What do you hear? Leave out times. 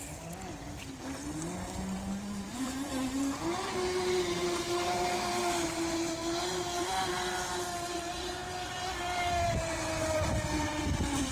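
Electric brushless inrunner motor of a radio-controlled fibreglass V-hull speedboat whining as the boat runs across the water.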